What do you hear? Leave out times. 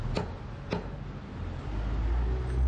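A large butcher's knife chopping mutton on a wooden log block: about ten sharp knocks at irregular intervals, against a steady background of street traffic.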